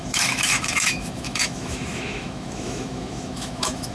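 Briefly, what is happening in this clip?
Thin aluminium sheet cut from a beer can being handled and bent by hand on a wooden desk: scattered sharp crinkles, clicks and light taps in several clusters, with quieter gaps between.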